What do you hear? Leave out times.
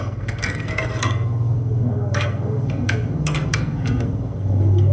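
Irregular metallic clicks and clinks of an Allen key working the pad-adjustment screw on a bicycle's cable-operated disc brake caliper, setting the inner pad's clearance to the rotor. A steady low hum runs underneath.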